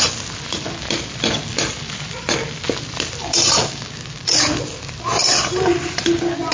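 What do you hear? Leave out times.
Spatula stirring and scraping a potato masala filling around a frying pan.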